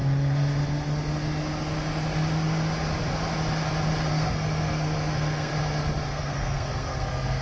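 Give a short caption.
Kawasaki sport motorcycle engine running at cruising revs, heard from the rider's seat over steady wind and road noise. Its pitch rises and falls slowly with the throttle.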